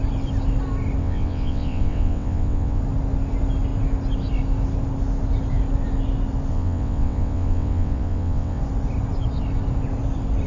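Small birds chirping faintly in short, scattered calls over a steady low hum and rumble of background noise.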